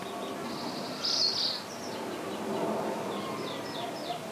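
Birds chirping: short, quick, descending high chirps in runs of three or four. About one and a half seconds in there is a brief, louder high-pitched squeak.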